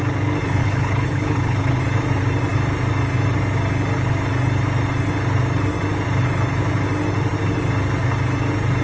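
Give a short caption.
Indesit slim washing machine in its spin cycle, the drum spinning at a steady high speed: a steady low hum with a higher whine on top, unchanging in pitch.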